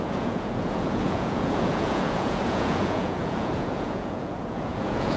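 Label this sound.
wind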